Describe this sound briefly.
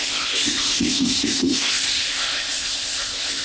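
Board duster wiping chalk off a green chalkboard.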